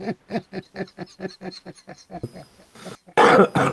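A man laughing in a rapid run of short breathy pulses, about four a second, that tail off. A short, louder burst follows near the end.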